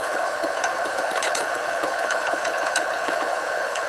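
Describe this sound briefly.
A hand-held masher clicking and scraping against a ceramic bowl as cooked sweet potato is mashed, in irregular sharp taps. Under it runs a steady whirring hum with a faint tone.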